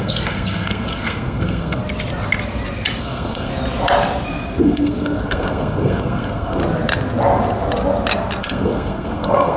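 A few light, irregular metal clicks and ticks as a spanner works a nut on an air horn's trumpet mounting.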